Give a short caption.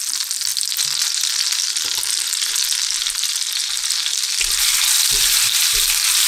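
Minced garlic sizzling in melted butter in a frying pan while it is stirred.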